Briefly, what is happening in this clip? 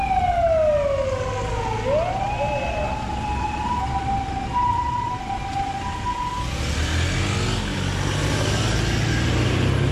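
Emergency vehicle siren passing: a wail sweeping up and down.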